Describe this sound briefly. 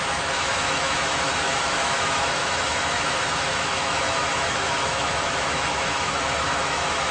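Firework fountain from a Lesli Bestseller 'Big Show' pack spraying sparks with a loud, steady rushing hiss.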